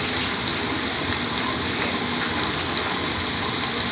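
Spinach and onions cooking in a pot on a low gas flame: a steady sizzling and bubbling with faint crackles.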